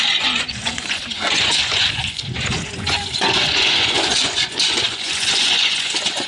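Crushed-stone track ballast clinking and scraping as it is dragged and shovelled with iron bars and a metal pan, in many sharp, irregular stone-on-stone and metal-on-stone clicks. The ballast is being dressed and boxed up around the sleepers.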